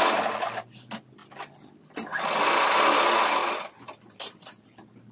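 Domestic sewing machine stitching through a thick layered quilt, running in two spells of about one and a half seconds each and then stopping, with only a few small clicks of the machine and cloth in between and after.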